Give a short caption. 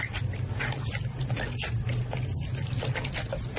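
Hands squeezing and kneading slime in a bowl of water.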